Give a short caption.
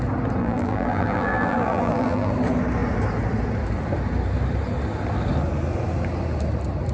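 Road traffic.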